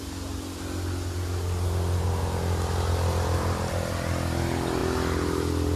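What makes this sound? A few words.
engine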